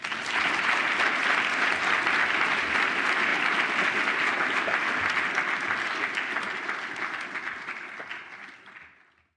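Audience clapping, a dense patter of many hands that holds steady, then dies away and stops about nine seconds in.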